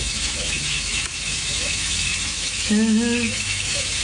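Cutlets frying in a pan, a steady sizzle, with a short hummed voice sound about three seconds in.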